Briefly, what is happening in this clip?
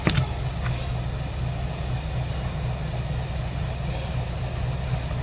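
A knife knocking and scraping against a plastic plant pot as damp soil is dug out.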